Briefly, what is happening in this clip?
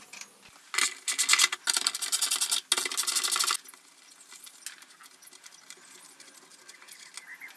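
Hand tools taking apart a rusty small tiller engine.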